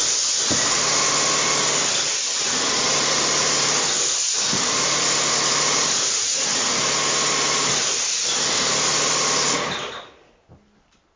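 Airless paint spray gun hissing steadily as it sprays paint onto a wall, over a faint low hum that breaks about every two seconds. The trigger is released and the spray cuts off suddenly about nine and a half seconds in.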